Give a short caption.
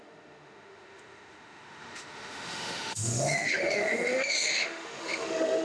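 BMW M5 E60's V10 with a loud custom exhaust, driven hard.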